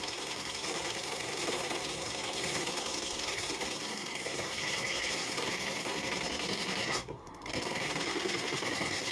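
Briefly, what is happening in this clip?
Gouge cutting the outside of a wet wood bowl blank spinning on a Laguna lathe, a loud rapid rattling cut.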